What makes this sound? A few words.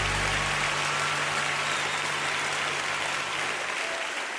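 audience applause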